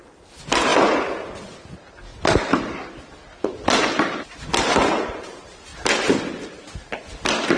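Cricket bat striking balls fed in quick succession, about one crack a second, each echoing in a large indoor hall. Several hits come as quick double knocks.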